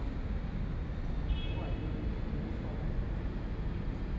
Taipei, Taiwan - The entrance to the MRT station